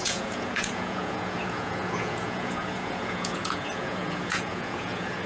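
A few light clicks and taps from handling small objects, over a steady low room hum.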